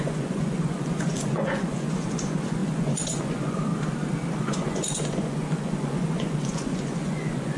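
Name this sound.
ratchet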